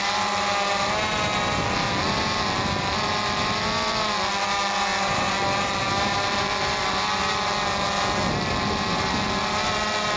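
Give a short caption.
A DJI Phantom FC40 quadcopter's four motors and propellers whine loudly and steadily, heard up close, with the pitch shifting as it manoeuvres.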